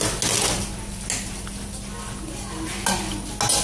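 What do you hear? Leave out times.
Perforated steel spoon clinking and scraping against a wide pan of half-cooked rice.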